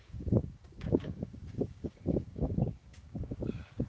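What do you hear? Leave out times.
Gloss paintbrush working along the top of a plastic door frame.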